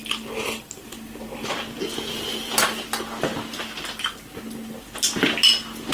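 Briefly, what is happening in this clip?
Fork clinking and scraping against a bowl of instant noodles while they are eaten, with quiet mouth sounds from the eating.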